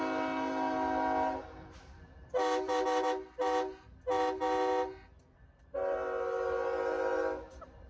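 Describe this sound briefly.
Air horn of a BNSF freight locomotive sounding an irregular string of blasts as the train approaches and passes: a short blast, a long one, a quick run of short toots, more short blasts, another long one and a final short one. Low train rumble fills the gaps between blasts.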